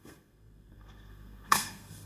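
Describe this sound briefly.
Sharp plastic clicks and knocks from a Camarelo Baleo Shine pram's infant car seat being handled and worked on its chassis.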